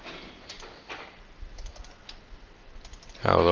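A few faint, scattered clicks from computer input, a quick cluster of them about one and a half seconds in. A man's voice starts speaking near the end.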